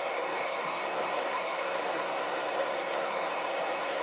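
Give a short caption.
Electric transfer pump running steadily, a constant hum over a hiss, as it circulates propylene glycol antifreeze from a bucket through the boiler's heating zones and back out a hose into the bucket to purge the air.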